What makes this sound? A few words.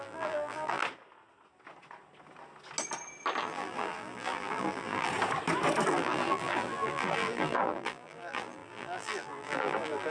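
hammer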